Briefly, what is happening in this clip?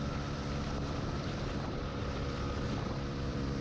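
Yamaha YZF-R125's 125 cc single-cylinder four-stroke engine running at a steady cruising pitch under way, over wind noise on the microphone.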